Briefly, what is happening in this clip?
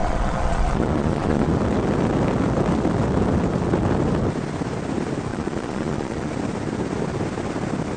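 Cessna 172 floatplane's engine running steadily, heard inside the cabin.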